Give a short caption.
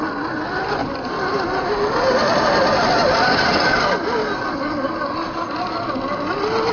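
Brushed 540 45T electric motor and gear train of a 1/10 scale RC rock crawler whining as it climbs rocks and mud. The pitch wavers up and down with throttle and load, with brief dips where the motor eases off.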